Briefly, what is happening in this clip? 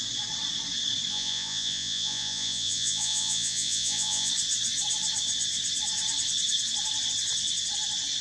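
Steady high-pitched chorus of insects, a continuous shrill hum with a faster pulsing layer joining in now and then.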